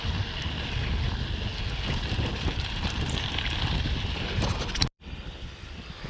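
Mountain bike ride noise: a loud, steady rumble of wind buffeting the microphone and tyres running over a dirt trail, with a few clicks and rattles. It cuts out completely for a moment about five seconds in, then carries on.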